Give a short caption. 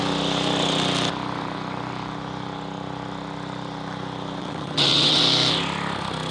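Wheeled walk-behind string trimmer's small gas engine running steadily as it is pushed through tall weeds.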